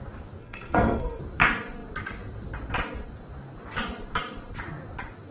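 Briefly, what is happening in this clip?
Billiard balls clicking against each other and the cue during a shot: a run of sharp clicks with short ringing tails at uneven intervals.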